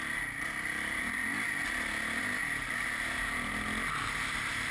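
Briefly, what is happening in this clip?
Motorcycle engine, heard from a camera on the moving bike.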